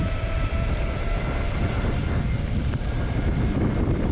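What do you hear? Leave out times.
Wind rushing over the camera microphone with mountain-bike tyres rolling fast on asphalt. A faint steady hum drifts slightly in pitch with speed.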